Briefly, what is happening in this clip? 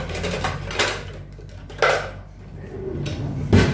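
Kitchen handling sounds: scattered knocks and clatters of things being moved.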